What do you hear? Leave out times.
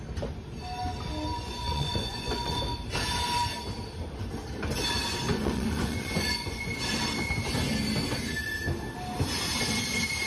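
Express passenger train rolling slowly through a station yard, heard from an open coach door: a steady rumble and clatter of the wheels. Over it, the wheels squeal in short high tones at several pitches that come and go.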